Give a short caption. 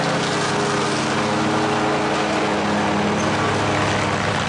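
A 60-inch zero-turn mower running steadily while mowing grass: an even engine drone that hardly changes in level.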